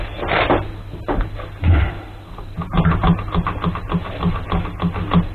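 Ratchet wrench clicking in a quick, regular run, about three to four clicks a second, as bolts on a walk-behind tractor's gearbox housing are turned. Earlier come a few knocks of metal parts being handled.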